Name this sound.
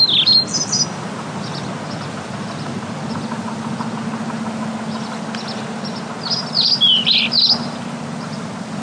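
bird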